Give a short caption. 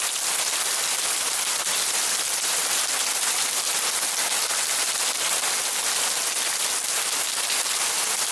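Steady rain falling, an even hiss with a fine patter of drops that stays level throughout.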